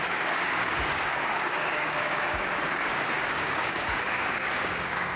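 Audience applauding with steady clapping that dies away near the end.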